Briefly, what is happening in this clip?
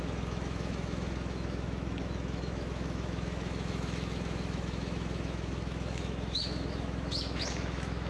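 Steady outdoor background noise with a low hum.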